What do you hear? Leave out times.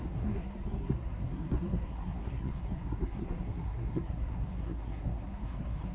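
Commuter train running at speed, heard from inside the passenger car: a steady low rumble.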